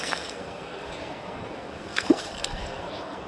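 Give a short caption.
Steady rush of running stream water.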